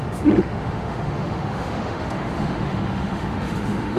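Steady street traffic noise from passing cars, with one short loud sound about half a second in and a low steady hum that comes in past the middle.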